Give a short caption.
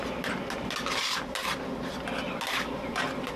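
Metal bench scrapers clacking and scraping against a marble slab as a batch of hot hard candy is folded and spread, with many sharp taps and clicks throughout.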